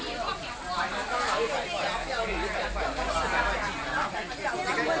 New Taipei City, Taiwan - Traditional markets
Xindian District, New Taipei City, Taiwan